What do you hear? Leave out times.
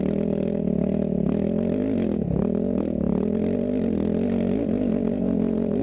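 Dirt bike engine running hard on a steep, rough trail climb, the revs rising and falling with the throttle, with knocks from the bike over rough ground.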